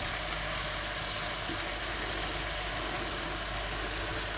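Chicken pieces and freshly added sliced red onions frying in olive oil in a pan, a steady sizzling hiss with a low hum underneath.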